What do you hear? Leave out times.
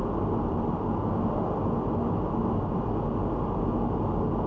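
Steady road and engine noise inside a car cruising at about 42 mph, picked up by the Mio MiVue C570 dash camera's built-in microphone.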